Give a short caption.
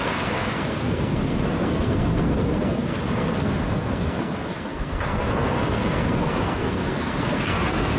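Ocean surf breaking on a beach.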